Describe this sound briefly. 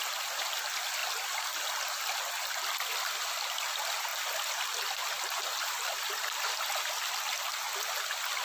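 Shallow rocky stream running over stones: a steady rush and babble of water, sprinkled with small splashes and drips.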